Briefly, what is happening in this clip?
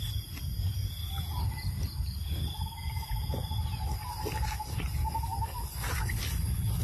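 Outdoor background with a steady low rumble.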